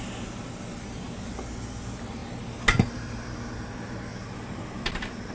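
Steady low hum and hiss of bench equipment, with a sharp double clack about three seconds in and a brief cluster of lighter clicks near the end: metal tweezers and tools being handled while a small capacitor is lifted off a phone logic board.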